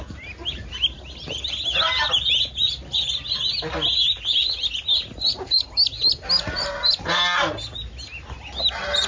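A crowd of ducklings peeping continuously in quick high chirps while being caught by hand, with a few louder, harsher calls among them, the loudest just before the end.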